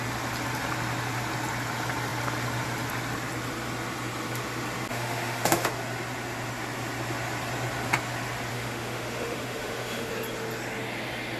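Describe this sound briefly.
Steady low hum of a running kitchen appliance, with a pot simmering on the stove and a few sharp clicks.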